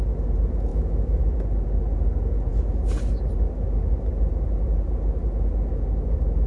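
Steady low drone of a car running, heard inside its cabin, with a short hiss about three seconds in.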